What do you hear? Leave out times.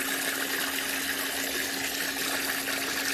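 Murky backwash water from a Bestway sand filter's waste outlet gushing into a plastic tub, with a steady hum from the filter pump.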